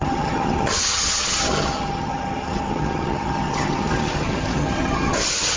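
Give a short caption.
Handheld 1000 W fiber laser welder with wire feed welding stainless steel sheet under argon shielding gas.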